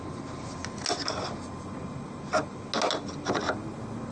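A few scattered light clicks and taps from hands handling the steel cylinder block, its clamp and a marker pen on the lathe cross slide, with a small cluster of them about three seconds in.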